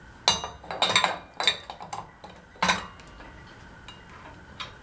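Metal pieces clinking and clattering against one another as they are handled, in a cluster of sharp knocks with a brief metallic ring after each. The loudest strikes come about half a second in and again about two and a half seconds in, with a lighter clink near the end.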